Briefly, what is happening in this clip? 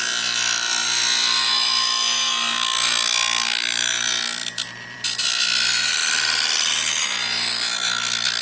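Bench grinder motor humming steadily while the steel edge of a rusty drawknife is pressed to the wheel, grinding its bevel.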